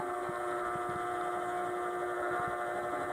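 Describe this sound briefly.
Camera's zoom lens motor running as the lens zooms in.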